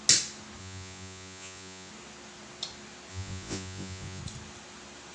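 A metal fork clinks sharply once against a plate, then chewing with a few faint clicks.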